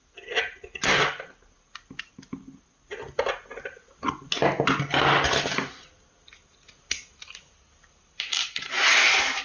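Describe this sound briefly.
A brass lock cylinder being taken apart by hand with pliers on a plastic pinning tray: scattered metal clicks, taps and scrapes, with a few longer bursts of handling.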